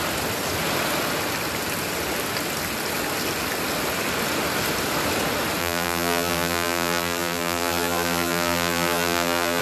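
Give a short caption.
Heavy rain pouring steadily onto dense leafy vegetation, a continuous even hiss.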